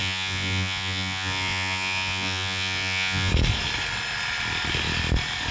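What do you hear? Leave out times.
Cordless dog clippers running steadily as they are drawn through a wiry Airedale terrier coat.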